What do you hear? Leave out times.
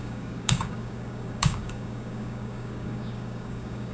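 Separate key presses on a computer keyboard.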